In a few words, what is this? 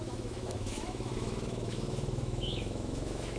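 vehicle engine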